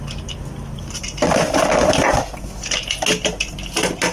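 A plastic toy launcher and its cardboard and paper packaging being handled on a wooden table. There is a crinkling rustle of about a second, then several light clicks and knocks as the pieces are set down.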